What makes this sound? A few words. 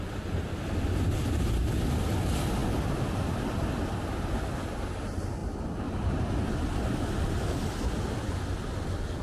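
wind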